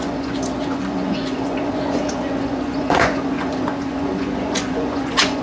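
Eating sounds while picking at snow crab legs and corn: a few short sharp clicks and snaps, the loudest about three seconds in and another about five and a half seconds in, over a steady hum.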